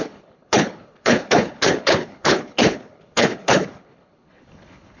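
Ten rapid rifle shots from an AR-15-style rifle with an optic, fired about a third to half a second apart in a steady string. The firing stops a little after three and a half seconds in.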